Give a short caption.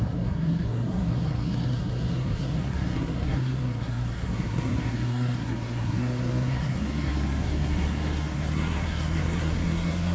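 ATV engine running steadily under way, with tyre and ride noise.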